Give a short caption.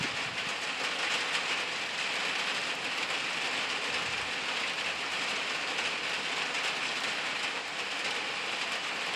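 Steady rain shower falling on leafy undergrowth, an even hiss throughout.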